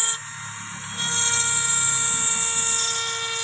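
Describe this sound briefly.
Handheld electric mini grinder (rotary engraving tool) running at high speed with a steady whine as its carving bit cuts lettering into a board.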